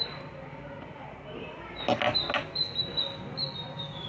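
Three sharp clicks in quick succession, a bit over one and a half seconds in, over a faint, thin high tone that wavers slightly.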